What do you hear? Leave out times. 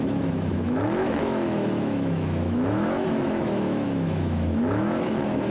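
Car engine revved repeatedly over a low idle, about five blips that each climb in pitch and settle back down.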